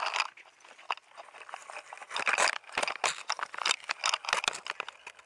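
Handling noise from a handheld camera being gripped and moved: fingers and clothing rub and knock against its body and microphone, an irregular run of sharp knocks and rustles that grows denser and louder about halfway through.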